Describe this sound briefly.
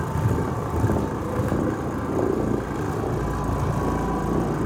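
Oreck Orbiter orbital floor machine with a blue microfiber pad, running steadily as it scrubs ice-melt salt out of carpeted stair treads in low-moisture cleaning.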